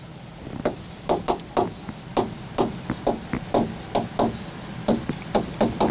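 Pen tapping and scraping on a writing board as letters are written: an irregular run of short, sharp knocks, several a second.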